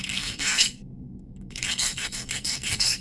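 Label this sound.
metal file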